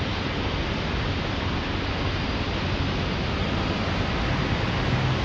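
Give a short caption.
Steady wind rushing over the microphone, with a low hum underneath and no distinct events.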